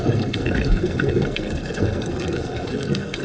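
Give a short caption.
Underwater water noise picked up by a camera below the surface.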